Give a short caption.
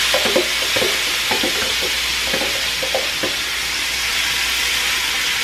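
Strips of marinated beef sizzling loudly in hot vegetable oil in a stainless steel skillet, with a metal spoon clinking and scraping against the pan as the meat is spread out.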